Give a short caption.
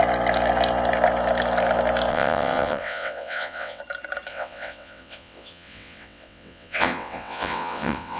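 Saeco GranBaristo espresso machine brewing.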